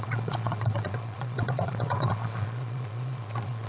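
Typing on a computer keyboard: two short runs of quick keystrokes about half a second apart, over a steady low hum.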